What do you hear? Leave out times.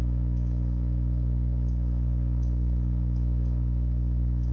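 Steady low electrical hum.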